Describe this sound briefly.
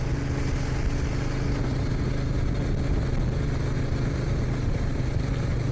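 Motor vehicle engine running steadily at an even pitch while driving along a gravel road, with tyre and wind noise.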